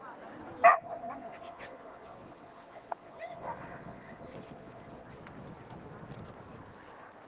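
A dog barks once loudly about half a second in, with a few fainter short barks or calls after it, over a murmur of voices.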